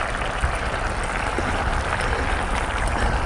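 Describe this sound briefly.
Coconut curry simmering and bubbling steadily in a pan over a wood fire, with scattered faint ticks from the fire or the stirring utensil.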